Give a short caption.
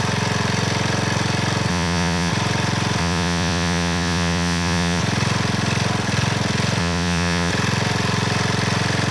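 The small gas engine of a front-tine garden tiller running steadily under load as its tines churn through dry soil.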